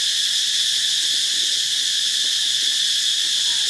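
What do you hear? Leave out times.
Insect chorus in dry forest: a steady, high-pitched drone that holds unchanged throughout.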